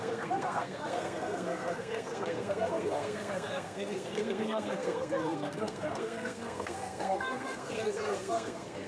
Dalyan Belediyesi, Dalyan/Ortaca/Muğla Province, Turkey - Dalyan market chatter
Chatter and commerce in Dalyan's weekly market.
(Recorded w/ AT BP4029 on SD 633)